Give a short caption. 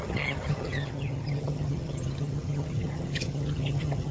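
A bird calling.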